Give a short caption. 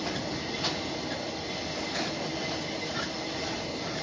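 Steel wheels of a long iron-ore freight train's wagons rolling past close by: a steady rumble with irregular sharp clacks over the rail joints.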